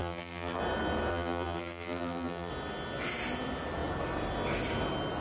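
Thermwood gantry CNC router running as its table travels back and its head moves: a steady hum, with a short hiss repeating about every second and a half.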